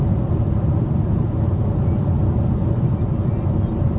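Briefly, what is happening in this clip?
Steady cabin noise inside a Boeing 747-8i in flight: a continuous rush of airflow with the even drone of its four engines underneath.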